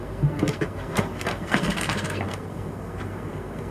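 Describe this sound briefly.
Industrial single-needle sewing machine stitching bias binding onto a neckline.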